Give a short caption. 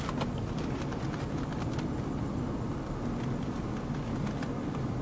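Steady road noise inside a moving car's cabin: a low, even rumble of engine and tyres while driving.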